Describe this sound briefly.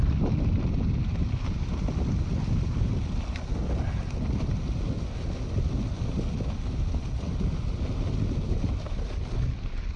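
Wind buffeting the action camera's microphone while a Scott Scale 950 hardtail mountain bike rolls over a leaf-strewn dirt trail.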